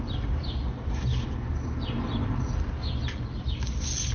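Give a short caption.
Pencil strokes scratching on paper.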